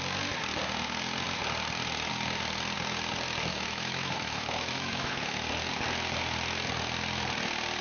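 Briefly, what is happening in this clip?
Pulling garden tractor's small engine running hard under load on the track.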